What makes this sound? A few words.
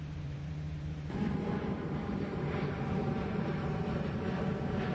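engine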